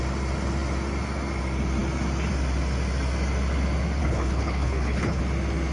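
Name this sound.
excavator engine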